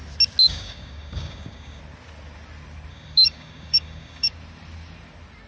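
Pocket gamma-radiation pagers (D-tect MiniRad-D and Polimaster PM1703GNA) giving about five short, high-pitched beeps, two of them louder, over a low steady hum. The beeps are the detectors signalling raised gamma radiation from the granite they rest on.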